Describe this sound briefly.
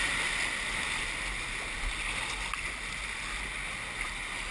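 Rushing whitewater of an artificial slalom course, with repeated splashes of canoe paddle strokes.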